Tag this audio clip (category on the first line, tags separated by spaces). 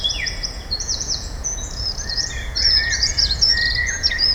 Soundscapes > Nature
alice-holt-forest nature phenological-recording raspberry-pi